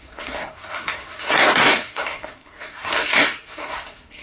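Fabric pieces being handled and turned out by hand, giving a few brief rustles, with one short sharp tap about three seconds in.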